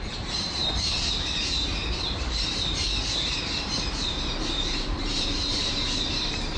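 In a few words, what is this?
bird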